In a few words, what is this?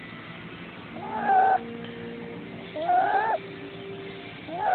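puppy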